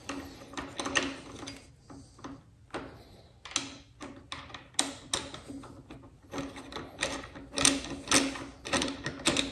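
6 mm Allen wrench turning out the bar-end mirror bolt of a motorcycle handlebar: a run of small, irregular metallic clicks and scrapes as the key and bolt turn, busier in the second half.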